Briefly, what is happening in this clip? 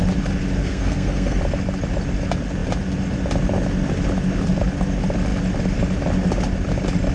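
Skyranger microlight's engine and propeller running steadily at low power while taxiing on a grass strip.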